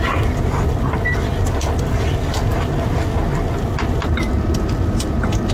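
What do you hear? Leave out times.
Cooking with a small nonstick frying pan.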